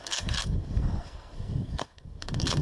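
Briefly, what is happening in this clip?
Airsoft guns firing in a skirmish: many sharp, irregular pops and cracks, some single and some in quick strings. Between them come bouts of low rumble close to the microphone.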